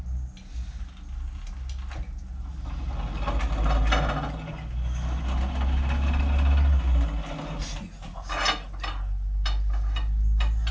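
Edgwick metal-working lathe running under power with a steady motor hum while its tool cuts an Acme lead-screw thread. The cutting noise swells through the middle, and a few sharp metallic knocks come about three quarters of the way in.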